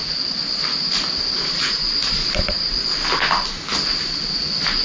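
Crickets chirping in a steady high trill, with a few sharp clicks and crunches, the loudest right at the start.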